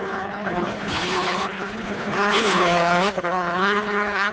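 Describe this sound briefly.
Motocross dirt bike engines revving on a race track, several overlapping engine notes rising and falling in pitch as the riders open and close the throttle.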